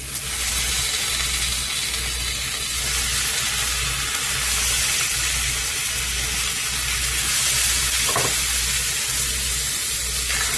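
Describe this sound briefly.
Oil sizzling steadily in a hot rectangular egg-roll pan as thin zucchini slices are laid in beside a rolled omelette.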